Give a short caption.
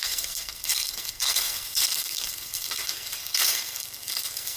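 Dry leaf litter and bamboo twigs crunching and rustling in irregular bursts as someone crouches and moves through a dry bamboo thicket.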